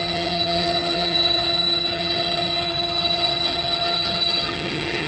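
Avid CNC router spindle running at speed with a steady whine while its small bit cuts through the wood; the highest part of the whine drops out about four and a half seconds in.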